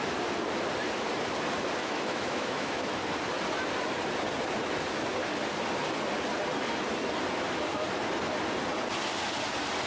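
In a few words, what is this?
waterfall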